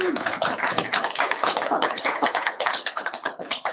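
A small group of people applauding, a dense patter of hand claps that thins out near the end.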